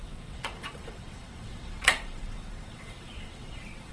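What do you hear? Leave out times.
Scattered clicks and clinks of a screwdriver and pliers working at an Audi A4's plastic coolant expansion tank and its fittings.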